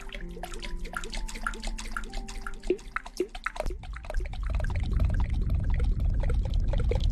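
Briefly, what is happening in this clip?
Wet, crackling liquid sounds close to the microphones as a clear squishy object is squeezed and handled.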